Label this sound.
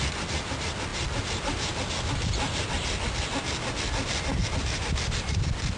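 hand saw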